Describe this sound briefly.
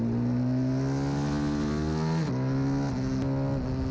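CW 140 pit bike's single-cylinder engine at racing speed, heard from on board.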